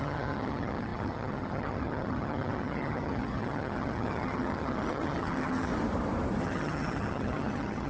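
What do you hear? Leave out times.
Road traffic noise.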